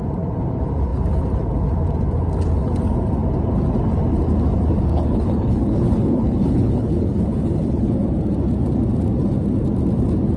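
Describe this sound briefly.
Steady low rumble of a Boeing 737-900ER's engines and airflow heard inside the cabin by the wing.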